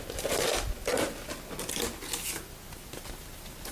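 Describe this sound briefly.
A toy's packaging being pulled open by hand.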